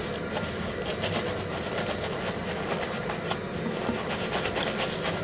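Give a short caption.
Shaving brush whisking shave-cream lather over a bearded face and neck: a steady wet swishing with many small clicks as the bristles work against the stubble.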